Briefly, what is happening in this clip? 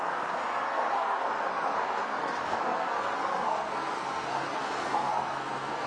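Steady road-traffic noise, an even rush with no distinct events.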